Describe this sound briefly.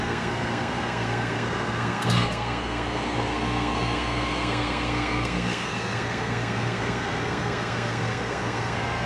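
Steady hum of running rooftop HVAC equipment.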